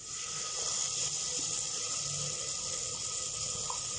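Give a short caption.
Water poured into hot masala in a clay pot, setting off a steady hiss with scattered small bubbling pops that slowly dies down.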